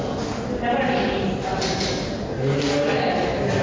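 Indistinct speech, a voice talking quietly in a large, echoing hall, with no clear words.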